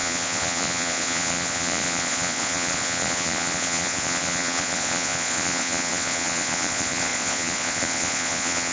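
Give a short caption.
Waterfall: water pouring down a rock face and splashing onto the rocks below, a steady rush that does not change.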